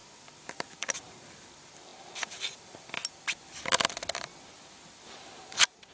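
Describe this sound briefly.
Close rustling and scraping of a duvet with sharp clicks and crackles, handling noise right at the microphone as a cat moves about on the bed and pushes against the camera.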